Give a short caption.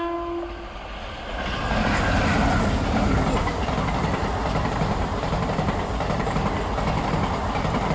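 Indian Railways express train, hauled by a WAP-1 electric and a WDP4D diesel locomotive, sounding one long steady horn that grows louder as it approaches.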